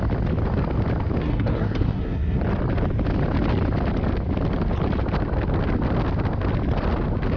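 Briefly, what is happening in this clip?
Heavy, steady wind noise buffeting the camera microphone while riding a motorcycle at speed, with road and engine rumble mixed into it.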